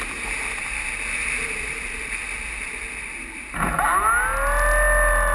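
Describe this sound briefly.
Airflow rushing over the Art Tech Diamond 2500 motor glider as it glides with the motor off, slowly growing louder.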